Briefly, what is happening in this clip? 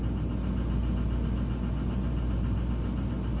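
Steady low hum with a faint even hiss, with no distinct sounds standing out: indoor room tone.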